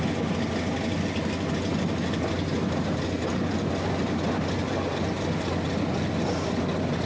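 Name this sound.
vehicle engine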